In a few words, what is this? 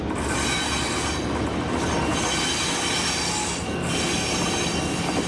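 diesel locomotive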